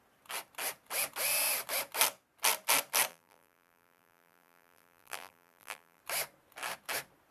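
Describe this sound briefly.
Cordless drill driver with its clutch set to 5, the clutch slipping and clicking in rapid rattling bursts, again and again, as the wood screw stops turning. The torque setting is too low to drive the screw fully home.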